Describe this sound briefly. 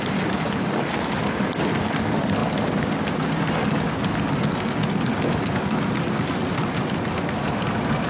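HO scale model freight cars (plastic tank cars and covered hoppers) rolling past on metal track: a steady rattling hiss of small wheels on the rails.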